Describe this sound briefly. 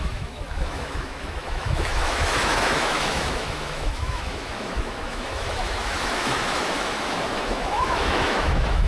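Sea waves washing on the shore, swelling and easing a few times, with gusts of wind buffeting the microphone.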